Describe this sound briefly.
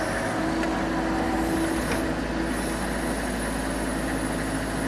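Mini excavator's diesel engine running steadily, heard from the cab, with a hydraulic whine that comes and goes as the arm and bucket dig and dump soil. There are a few brief knocks as the bucket works.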